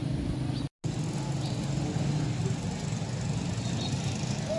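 Wind buffeting the phone's microphone in a rainstorm, a steady low rumble that cuts out for a moment about a second in.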